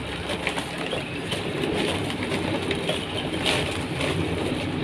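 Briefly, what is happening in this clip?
Soft rustling and scraping of hands working planting medium around a bonsai's roots, with scattered light clicks.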